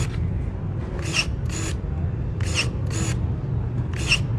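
Cordless electric pruning shears working in repeated strokes, about one every second and a half. Each stroke is a pair of short motor whirs about half a second apart.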